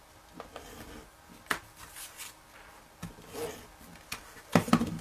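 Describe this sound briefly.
Pieces of card stock being handled and laid together on a work mat: faint, scattered rustles and light taps.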